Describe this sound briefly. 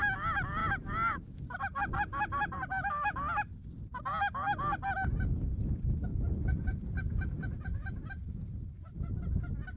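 A large flock of snow geese calling overhead.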